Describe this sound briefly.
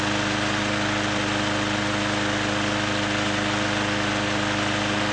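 Lawn-Boy walk-behind mower's small gasoline engine running steadily at one even speed, sounding healthy now that it has fresh gas.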